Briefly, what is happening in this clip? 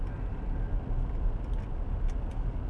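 Steady low rumble of a car heard from inside the cabin while driving, tyre and engine noise.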